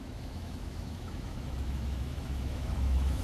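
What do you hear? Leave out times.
A vehicle passing close by.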